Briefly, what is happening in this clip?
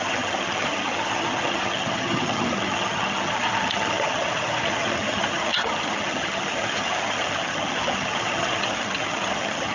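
A shallow, low-running stream rushing steadily over a rocky riffle.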